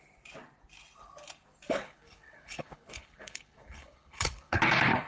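Light clicks and taps of hands handling the metal body of a Mikuni VM22 carburetor, then a sharp click and a short, louder scraping clatter about four seconds in as the slide spring is drawn out of the top of the carburetor.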